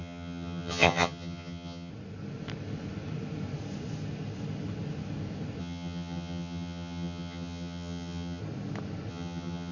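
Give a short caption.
Steady low rumble of engines and street traffic far below.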